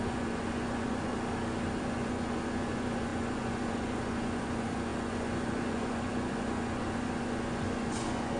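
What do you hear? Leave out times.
A New York City Subway car standing at a station platform, its on-board equipment giving a steady hum.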